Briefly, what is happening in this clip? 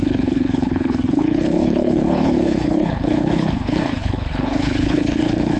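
Off-road dirt bike engine heard close up from the rider's own bike, running steadily under throttle with repeated brief dips in pitch as the throttle is rolled off and back on.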